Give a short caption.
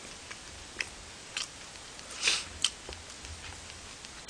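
Eating sounds from a meal in plastic takeout containers: wooden chopsticks clicking and tapping against the containers in scattered sharp clicks, with a few short louder breathy noises as mouthfuls are taken.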